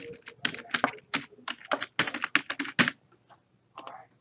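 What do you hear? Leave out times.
Computer keyboard being typed on.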